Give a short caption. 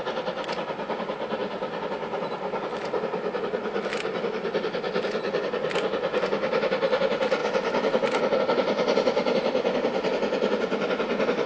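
S&D 7F 2-8-0 steam locomotive No. 53809 hauling a goods train, its exhaust beat and running sounds growing steadily louder as it approaches.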